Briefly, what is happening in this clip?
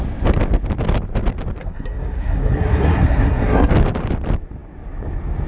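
Airbus A330-243's twin Rolls-Royce Trent 700 turbofan engines at takeoff thrust during the takeoff roll and rotation: loud, steady jet noise.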